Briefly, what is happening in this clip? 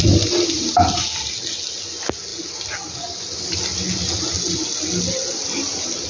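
Mutton heart pieces sizzling in hot oil in a pan while a metal spatula scrapes along the pan and lifts them out into a clay bowl, with scattered scrapes and knocks.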